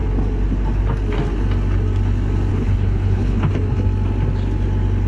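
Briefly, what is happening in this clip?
Crawler excavator's diesel engine running steadily as the machine works its bucket and tracks to climb out of a water-filled ditch, with a few faint clicks and knocks.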